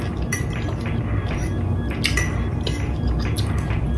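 A metal fork clinking and scraping against a plate as food is picked up: about half a dozen light, irregular clicks over a low steady hum.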